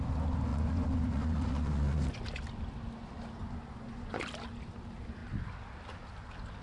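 Wind rumbling on the microphone over lapping shallow water; the rumble stops abruptly about two seconds in. Softer water noise follows, with one brief splash about four and a half seconds in.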